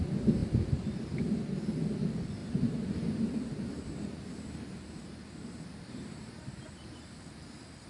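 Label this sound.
thunder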